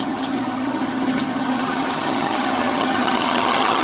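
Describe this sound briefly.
Peugeot 307's 1.6 16-valve four-cylinder petrol engine idling steadily, with the newly fitted auxiliary belt driving the alternator and other pulleys.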